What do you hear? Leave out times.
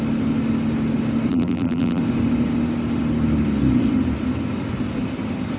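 Car engine and road noise heard from inside the moving car.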